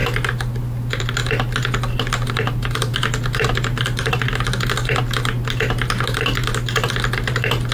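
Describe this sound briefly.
Continuous typing on an Idobao ID80 mechanical keyboard fitted with stock pre-lubed Gateron Cap Yellow linear switches and cubic keycaps. It is a quiet, rapid, irregular stream of key clacks, with occasional louder strokes.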